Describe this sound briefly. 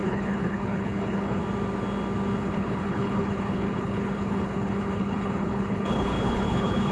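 Steady drone of a fire engine's motor running at the pump, with the hiss of a hose stream hitting a burning pickup truck.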